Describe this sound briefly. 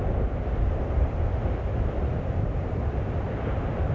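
Deep, steady roar of an erupting volcanic crater.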